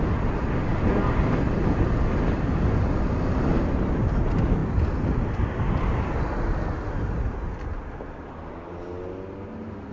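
Wind rush and engine of a Honda CB500F parallel-twin motorcycle under way, heard at the rider's helmet mic as a loud, steady roar. It dies down about seven seconds in as the bike slows for an intersection.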